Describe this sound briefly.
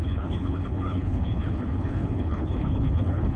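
Car interior at motorway speed: a steady low drone of engine and tyre road noise heard from inside the cabin.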